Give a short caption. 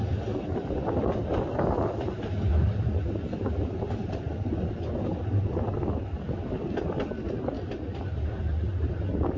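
Heritage double-decker electric tram running along the line, heard from its upper deck: a steady rumble of wheels on rail, with wind on the phone's microphone and a few short clicks and knocks.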